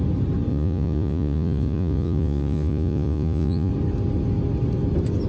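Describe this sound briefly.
Steady cabin noise inside an Airbus A320-family airliner on final approach with the flaps extended: a loud, even rumble of the engines and airflow over the wing.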